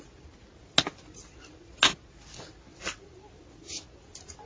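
A few sharp clicks and taps from cane kite sticks knocking together as string is tied around their crossing point, the loudest about two seconds in.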